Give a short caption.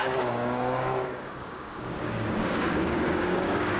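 Mercedes-Benz CLA 200's turbocharged four-cylinder engine running through an Armytrix turbo-back exhaust. First come a few quick rev blips with the exhaust valves open in loud race mode.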